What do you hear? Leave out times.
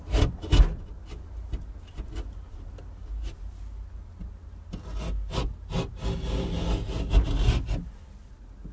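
Stanley knife blade cutting into plasterboard: repeated short scraping strokes along the cut line, coming in runs of quick strokes with pauses between.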